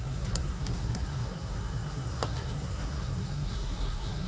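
A steady low hum with a few faint, sharp clicks as hose clamps are handled during the radiator hose refit.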